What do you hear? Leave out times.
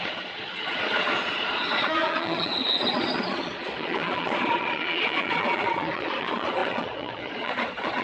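Electric commuter train passing close by, its wheels clacking over the rail joints.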